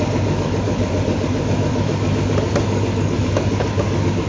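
Yamaha NMAX scooter's single-cylinder engine idling steadily, with a few light clicks from hands handling the plastic front body panel.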